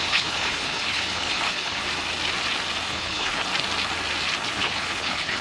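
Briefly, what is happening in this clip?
Cornflour-coated eggplant slices shallow-frying in hot oil in a pan.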